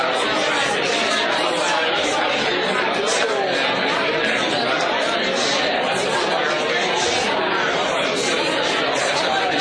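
Steady chatter of many people talking at once in a large room, overlapping conversations with no single voice standing out.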